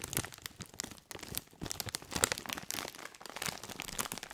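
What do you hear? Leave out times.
A Doritos snack bag of metallized plastic film crinkled and squeezed by hand close to the microphone: a continuous run of dense crackles.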